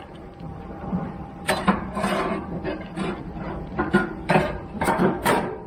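Handling at a barbecue grill: a string of sharp clicks and clatters from metal grill utensils and grate, with a plastic bag crinkling in between.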